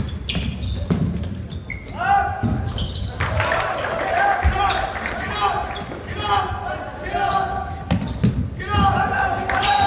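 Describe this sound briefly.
Basketball bouncing on a hardwood gym floor during play, with spectators and players shouting.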